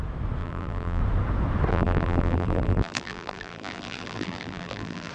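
Wind buffeting the camera microphone in a loud low rumble that stops abruptly at a cut about two and a half seconds in. A quieter outdoor hiss follows, with a sharp click just after the cut and a few fainter clicks.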